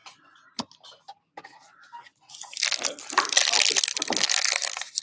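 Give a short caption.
Trading-card box packaging being torn open and crinkled. A few scattered crinkles come first.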